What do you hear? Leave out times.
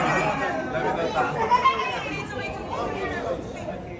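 Several people talking over one another: chatter with no single clear voice.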